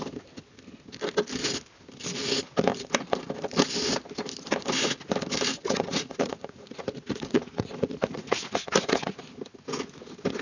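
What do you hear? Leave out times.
Handling noise of a braided-loom wiring harness being worked through a rubber grommet into a car door: irregular rustling, scraping and clicking of wires and plastic connectors against the door.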